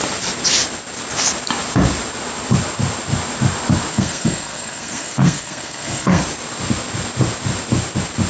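A hand tapping on a bed blanket: soft low thuds at about four a second, with three louder thumps, about two, five and a half and six and a half seconds in.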